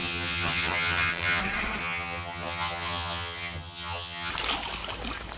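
A hooked crappie being reeled up to the boat and splashing at the surface, with short splashes and clicks over a steady rushing noise and a low hum.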